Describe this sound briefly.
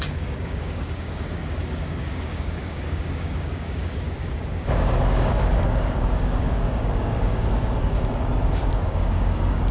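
Caterpillar diesel engine of a 1955 International truck idling steadily, a low even rumble.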